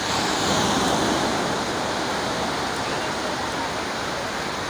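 Sea surf washing onto a sandy beach, a steady rush of noise that swells about half a second in as a wave breaks.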